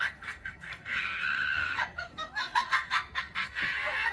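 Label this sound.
screaming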